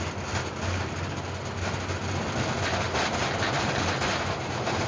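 Airbus A350-900 at full takeoff thrust on its high-speed takeoff roll, heard from the flight deck: a steady low rumble of engines, tyres and airflow, with several short bumps from the runway surface.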